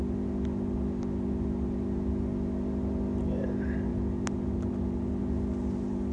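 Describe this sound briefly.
Steady drone of ship engine-room machinery.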